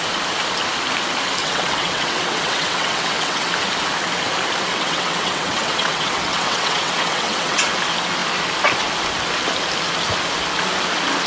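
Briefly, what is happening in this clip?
Steady rush of running water, even and unbroken, with a few short knocks.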